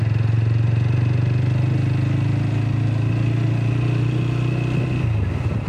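Motorcycle engine running steadily as the bike rides along, dying away about five seconds in as the throttle is eased off.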